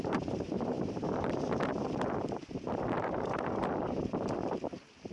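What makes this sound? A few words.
wind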